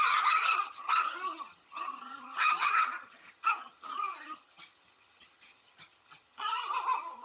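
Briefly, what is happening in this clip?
Small dogs, chihuahuas and a miniature pinscher, play-fighting.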